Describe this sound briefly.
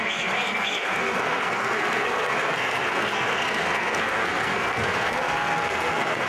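Large audience applauding steadily, with a few high shouts and whistles standing out above the clapping now and then.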